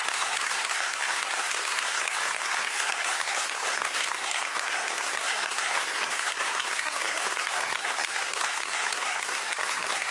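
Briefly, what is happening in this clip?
Audience clapping: many hands applauding together, starting abruptly and holding steady.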